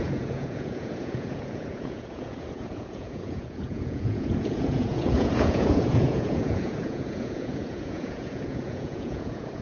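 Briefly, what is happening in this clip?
Sea waves washing over shoreline rocks.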